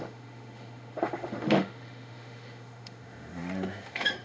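Knocks and clatter of objects being handled while a flashlight is fetched, in a couple of short clusters, with a few sharp clicks near the end, over a steady low hum.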